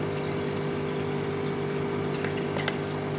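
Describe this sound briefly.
Aquarium aeration.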